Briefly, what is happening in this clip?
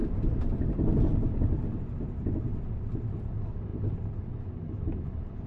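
Interior running noise of a Mitsubishi Fuso Aero Star PKG-MP35UM city bus.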